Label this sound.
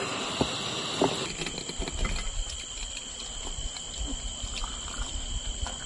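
camping stove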